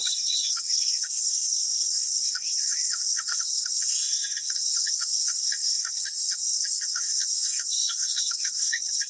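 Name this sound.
bird chicks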